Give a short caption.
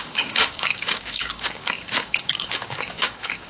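Close-miked eating of spicy cold bibim noodles with aged kimchi: steady wet chewing with crisp crunches, broken by a few loud slurps of noodles.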